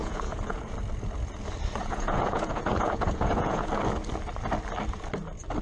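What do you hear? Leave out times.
Mountain bike riding fast down a dirt and rock trail: tyres rolling over dirt and stones and the bike rattling and knocking over bumps, many sharp knocks throughout, over a steady rush of wind on the microphone.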